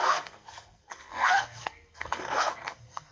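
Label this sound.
zipper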